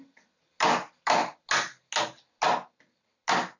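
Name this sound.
hand drum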